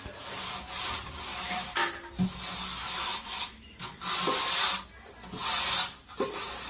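Tools scraping across a loose sand-cement mortar bed as a tiler spreads and levels it for floor tiles: rough scraping in repeated strokes, each about a second long, with a few sharp knocks between them.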